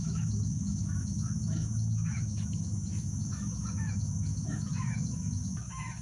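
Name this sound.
chicken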